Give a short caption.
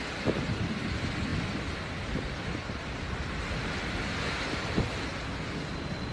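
Severe storm wind and driving rain.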